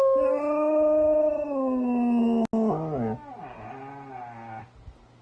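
Siberian husky howling and "talking": a long howl held on a steady pitch, with a lower tone joining it. About two and a half seconds in the pitch slides down, and the howl breaks into a quieter, wavering moan that stops about five seconds in.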